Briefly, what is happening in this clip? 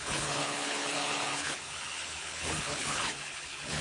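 Corded electric chipping hammer chiselling brick and mortar out of a pre-cut pipe chase in a wall.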